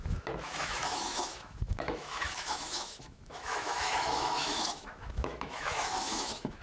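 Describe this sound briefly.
Bailey-pattern hand plane taking light shavings off a figured white oak board.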